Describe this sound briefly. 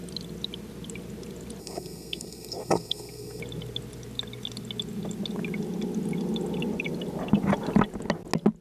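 Muffled underwater sound inside a home aquarium: a steady low hum with faint scattered ticks.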